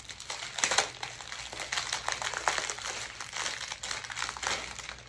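Thin plastic packaging crinkling and crackling as it is handled and pulled open by hand, with a louder crackle about half a second in.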